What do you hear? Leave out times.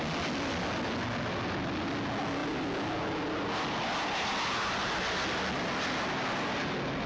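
Blue Angels F/A-18 Hornet jet flying a low pass and climbing away, its jet engine noise loud and steady. The tone slowly sweeps up and down as it passes.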